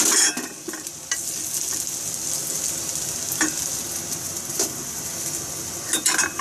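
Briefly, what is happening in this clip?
Fried rice sizzling in a frying pan while being stirred with a wooden spatula.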